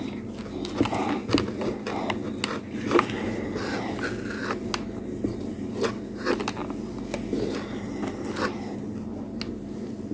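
Steam iron being pushed and pressed over a crochet lace motif on a cloth-covered board: soft scraping of the soleplate and fabric, with scattered light clicks.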